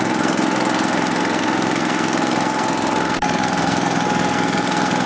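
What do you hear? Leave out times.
Gas-engine air compressor, a Briggs & Stratton 531 cc engine driving the compressor pump, running steadily.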